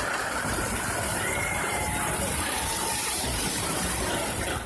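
Water rushing around a water-ride boat as it slides down a flume trough, a steady rushing hiss that is loudest about three seconds in.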